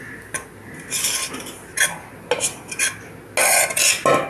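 Steel spoon scraping and clinking against a stainless steel bowl as thick rava cake batter is scraped out into a steel plate: irregular short scrapes and knocks, the loudest cluster near the end.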